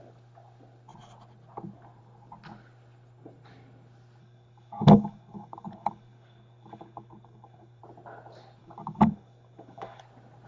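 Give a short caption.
Scattered footsteps and small knocks on a wooden floor.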